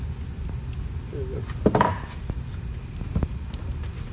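Small clicks and a light clatter of wires, connectors and parts being handled on a workbench, with one louder knock about one and a half seconds in, over a steady low hum.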